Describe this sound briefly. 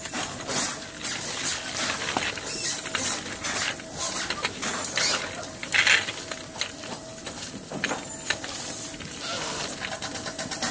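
Steel-framed folding wagon being handled and wheeled about: irregular clicks, rattles and knocks from its frame and pull handle.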